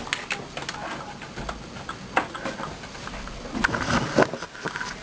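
Scattered light clicks and taps, then a cluster of louder knocks and rustles about four seconds in as the handheld camera is picked up and moved.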